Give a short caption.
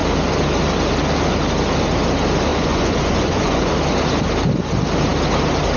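Passenger ship under way: a steady low engine hum under the rushing and churning of the propeller wash, with wind buffeting the microphone.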